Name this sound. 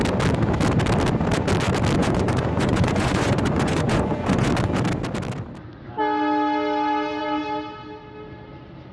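train horn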